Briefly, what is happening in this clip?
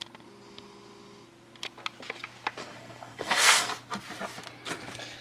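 Handling noise.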